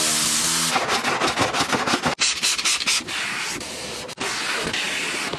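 Car-detailing work sounds in quick cut-together clips. It opens with a hiss of spray lasting about a second, with a brief stepped tone under it, then quick rubbing or scrubbing strokes. The sound cuts off abruptly twice, near the middle and again about a second and a half later.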